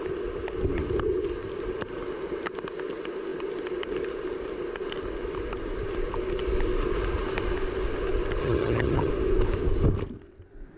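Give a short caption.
Whitewater rapids rushing around a kayak in a steady loud wash.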